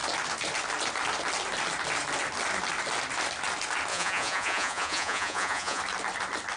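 Audience applauding: many hands clapping in a steady patter that starts suddenly, then dies away near the end and cuts off.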